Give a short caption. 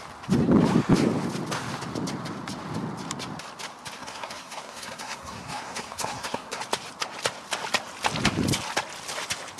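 Hoofbeats of a horse cantering under a rider on a soft, muddy sand arena.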